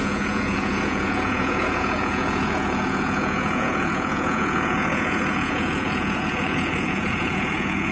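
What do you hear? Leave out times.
Tractor-driven STAR Tokri model thresher running steadily under load while threshing pigeon peas, its drum and the tractor engine making a loud, dense mechanical din.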